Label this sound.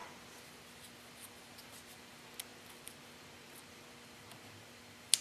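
handling noise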